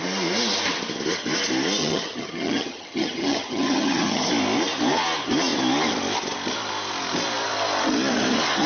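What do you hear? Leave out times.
Off-road dirt bike engine revving hard and unevenly on a steep rocky climb, the pitch rising and falling with the throttle.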